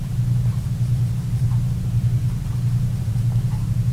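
A steady low hum fills the room, with faint light scratches of a colored pencil coloring on cardstock.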